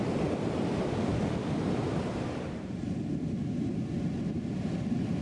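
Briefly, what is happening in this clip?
Ocean surf breaking and washing up a sandy shore, a steady rush of water, with wind buffeting the microphone.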